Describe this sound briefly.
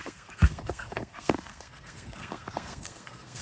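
A dog's sounds as it plays.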